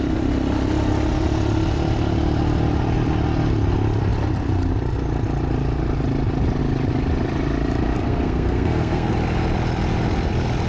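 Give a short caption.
Quad bike engine running steadily while riding along a dirt road.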